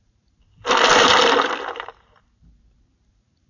Fast Food Soda - Ice rattling, sloshing, sipping, straw squeaks, drinking
Recorded my fast food soda pop. Included the ice rattling in the cup, ice sloshing in the liquid, shaking the cup, pulling the straw up and down, sipping the soda and that empty soda sucking sound.
Recorded in my sound booth with a Neumann TLM 103.
ice, plastic-straw, coke, ice-rattle, swallow, iced-drink, pop, soda, drink, slurping, carbonated, sip